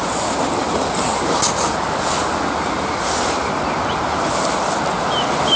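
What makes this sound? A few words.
footsteps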